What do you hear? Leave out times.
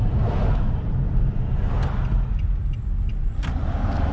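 Engine and road rumble of a slow-moving car, heard from inside the cabin: steady and low.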